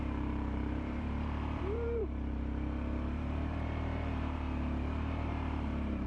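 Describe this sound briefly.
Kawasaki Brute Force 750 ATV's V-twin engine running steadily under load while it plows snow, its pitch wavering slightly.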